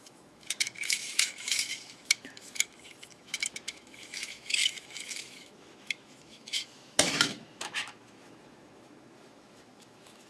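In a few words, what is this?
plastic toy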